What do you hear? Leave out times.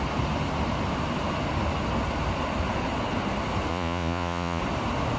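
Water of the man-made Ara Waterfall rushing steadily down rock ledges, a continuous even rush that does not change.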